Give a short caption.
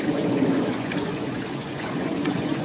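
Knife blade scraping down a peeled stick in repeated strokes, shaving feather-stick curls, over a steady rush of running water.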